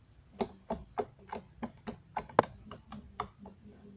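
Clicky slime being poked and pressed with fingertips, giving a run of sharp clicks about three a second that stop shortly before the end.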